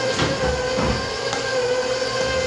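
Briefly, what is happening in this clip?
Electric stand mixer running steadily with a constant motor whine, its beater creaming butter and sugar. A few light clicks from a plastic scoop against a steel bowl of flour.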